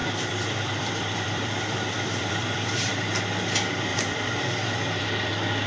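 A steady machine hum under a broad noise, with a few sharp clicks or knocks about two and a half to three and a half seconds in.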